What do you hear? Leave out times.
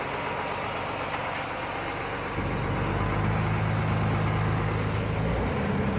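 A houseboat's engine running with a steady low hum.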